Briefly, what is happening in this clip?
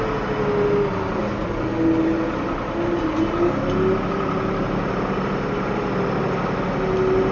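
Ford 550 backhoe's diesel engine running and working, its speed rising and falling with the load.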